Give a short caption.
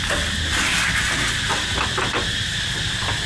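Steady high-pitched insect chirring in rural open air.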